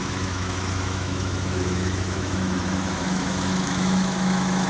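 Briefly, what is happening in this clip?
John Deere riding lawn mower's engine running steadily as the mower drives across the lawn.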